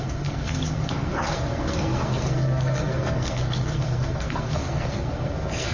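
Pomeranian eating dried sweet potato: faint wet mouth clicks and smacks, over a low steady hum.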